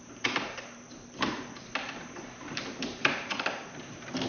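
Screwdriver and wire clicking and tapping against the breakers and terminal screws of an electrical breaker panel, a string of sharp, short clicks at irregular intervals, about one a second.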